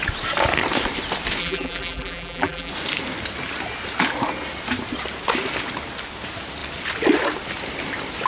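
Pond water sloshing and splashing as a plastic bucket is dipped in and filled, with irregular splashes and knocks.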